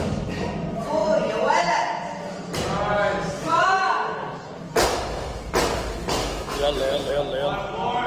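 Loaded barbell with rubber bumper plates hitting the rubber gym floor: a heavy thud about five seconds in, with lighter knocks of the bar and plates before and after it, in a large echoing room.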